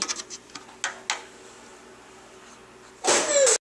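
A few sharp clicks, two of them distinct about a second in, from a finger pressing the control-panel buttons of a Ninja Cooking System. Near the end comes a short voice sound that cuts off suddenly.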